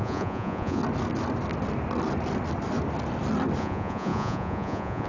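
A finger scraping through frost on a car window, several short soft scrapes as letters are drawn, over a steady rushing background noise.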